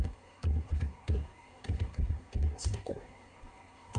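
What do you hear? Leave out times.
Keystrokes on a computer keyboard: slow, irregular single taps with short pauses between them as a word is typed.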